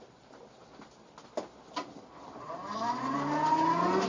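A forge blower spinning up: two knocks, then from about three seconds in a rising whine that climbs and levels off as the fan comes up to speed.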